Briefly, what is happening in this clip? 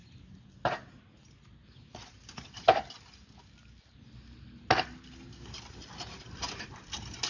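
Armoured fighters sparring: sharp blows of training weapons striking shield and armour.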